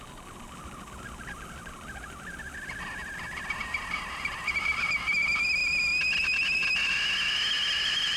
Sound effects > Objects / House appliances
Sound of a teapot beginning to whistle, then ending as it is removed from the heat. Zoom H4nPro